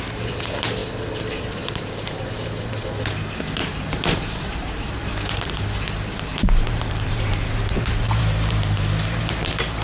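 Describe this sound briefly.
Open wood fire crackling under a large metal cooking pot while rice is stirred into the stock, the metal spoon clinking and scraping against the pot.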